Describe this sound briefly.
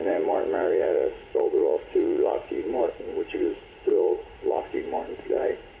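Speech only: a person talking in short phrases with brief pauses.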